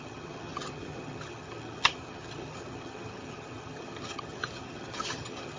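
Small metallic clicks and scrapes as the bent-over tabs of an IF coil's aluminium shield can are pried at, with a sharp click about two seconds in and a cluster of lighter ones near the end, over a faint steady hum.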